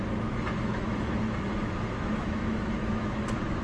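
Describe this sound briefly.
Cabin noise of a Boeing 777-300ER taxiing, heard from a window seat by the wing: its GE90-115B engines at idle make a steady hum and rumble, with a few faint clicks.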